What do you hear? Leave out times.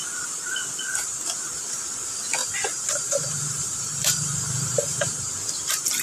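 Insects drone steadily.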